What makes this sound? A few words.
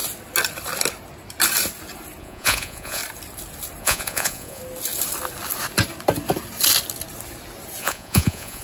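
mattock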